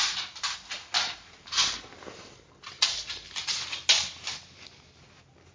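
A series of short, irregular rustles and scuffs as a cat squirms and is petted against plastic sheeting, dying away about four and a half seconds in.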